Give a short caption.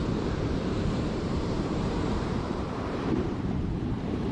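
Surf breaking and washing around the angler's feet, under heavy wind noise on the microphone.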